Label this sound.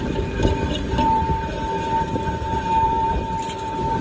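lathe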